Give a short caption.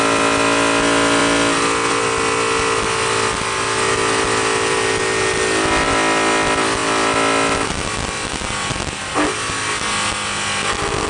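BMW E92 M3's V8 engine running hard at high revs, heard from inside the cabin.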